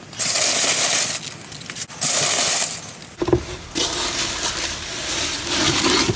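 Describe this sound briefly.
Cardboard box being unpacked by hand: rustling of foam packing peanuts and crinkling plastic wrap, in a few short bursts of scraping and crinkling.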